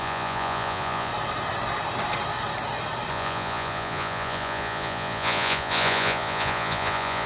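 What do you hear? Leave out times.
Handheld electric heat gun running steadily, its fan blowing with an even hiss as it shrinks plastic wrap around a gift tray.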